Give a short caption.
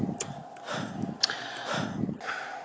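Opening of a sound-art recording played through a video call: short breathy sounds.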